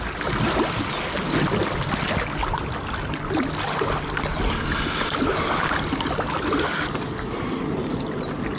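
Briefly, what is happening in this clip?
River water lapping against a rocky bank.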